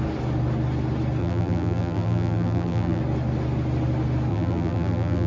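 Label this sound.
truck engine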